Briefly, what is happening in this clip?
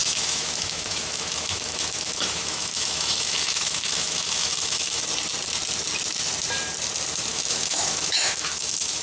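A wooden spatula clicking and scraping against a glass dish while tossing seasoning through shishito peppers.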